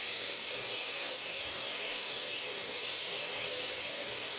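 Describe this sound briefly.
Husqvarna 110V electric power cutter with a large blade cutting into a concrete wall, running steadily at full speed under load.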